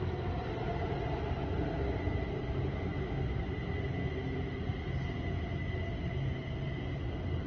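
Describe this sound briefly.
Kaohsiung MRT Red Line metro train heard from inside the passenger car running through the tunnel: a steady rumble of wheels on rail under a motor whine that slowly falls in pitch as the train slows for the station.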